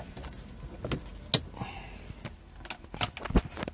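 Handling noise of the camera being taken off its mount inside a car: several sharp clicks and knocks, with a brief rustle about two seconds in.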